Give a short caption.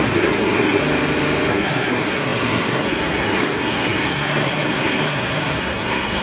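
Heavy diesel engine of a log-laden logging truck running steadily.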